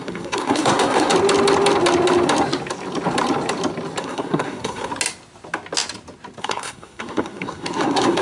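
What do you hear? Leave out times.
Electric home sewing machine stitching fabric, stopping and starting.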